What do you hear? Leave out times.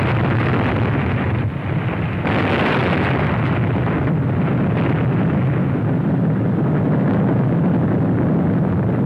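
Atomic bomb explosion heard on a film soundtrack.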